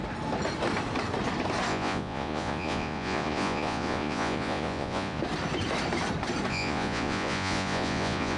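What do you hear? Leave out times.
A long container freight train rolling past. The wagons' wheels make a steady clatter of closely spaced clicks, unbroken throughout.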